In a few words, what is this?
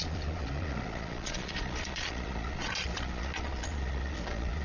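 dishes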